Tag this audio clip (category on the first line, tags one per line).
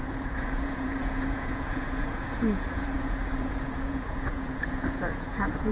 Soundscapes > Nature
alice-holt-forest
artistic-intervention
Dendrophone
field-recording
modified-soundscape
natural-soundscape
nature
raspberry-pi
sound-installation
soundscape
weather-data